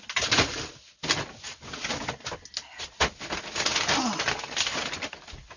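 Plastic and paper bags of frozen food rustling and crinkling as they are rummaged through and pulled from a freezer, with a couple of sharp knocks of packages against the freezer. A short low falling tone sounds about four seconds in.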